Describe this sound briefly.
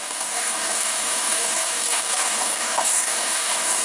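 Kitchen faucet running water into a sink while a wire freezer shelf and plastic fridge bins are washed.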